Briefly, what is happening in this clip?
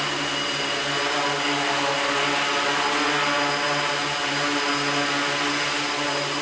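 MikroKopter multirotor drone hovering, its electric motors and propellers making a steady buzzing whine with gentle swells in level.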